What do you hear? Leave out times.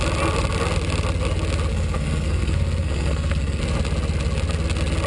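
ATV engine running close by with a steady low drone.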